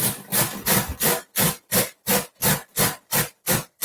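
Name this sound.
grater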